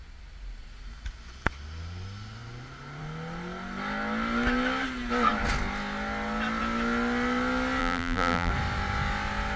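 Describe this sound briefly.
2006 Acura RSX Type-S four-cylinder with an AEM intake accelerating through the gears, heard from inside the cabin: the revs climb and drop back at each upshift, several times, under heavy low road rumble.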